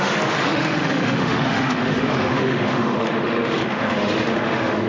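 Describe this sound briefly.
Eurofighter Typhoon's twin EJ200 jet engines, loud throughout as the fighter flies its display.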